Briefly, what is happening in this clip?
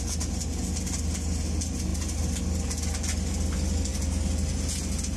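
Automatic orbital pipe-welding machine running a weld around a steel pipe joint: a steady low hum with a fine, continuous crackle of the welding arc over it.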